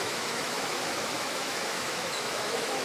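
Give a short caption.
Steady hiss over faint murmuring voices, with a few light sharp clicks of a table tennis ball being hit.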